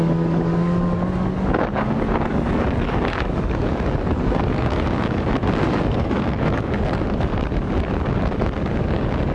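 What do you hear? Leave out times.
Yamaha snowmobile engine running under way, heard from the rider's seat.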